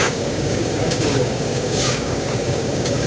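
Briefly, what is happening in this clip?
Chopped meat sizzling on a flat-top griddle, with a metal spatula scraping and clacking against the steel several times.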